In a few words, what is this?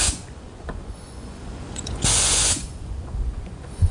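air tool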